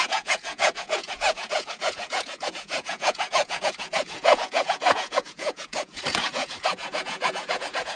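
A hand tool working in quick, even rasping strokes, about seven a second, on the waterline fittings.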